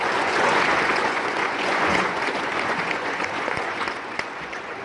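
Audience applauding, many hands clapping together, easing off slightly toward the end.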